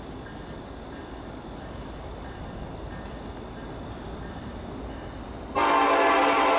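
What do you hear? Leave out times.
Norfolk Southern freight locomotive's multi-note air horn blowing three long blasts, the usual warning for a grade crossing.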